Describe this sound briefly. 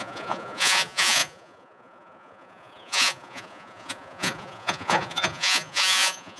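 Impact wrench firing in short hammering bursts through a 13 mm socket on extension bars, breaking loose the bolts that hold the CV axle's retaining plate.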